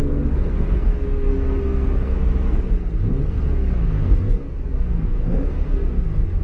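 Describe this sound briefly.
Toyota Supra's inline-six engine heard from inside the cabin.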